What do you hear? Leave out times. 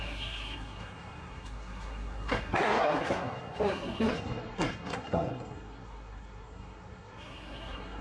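A mobile missile launcher vehicle's engine running steadily while its missile canister is raised upright.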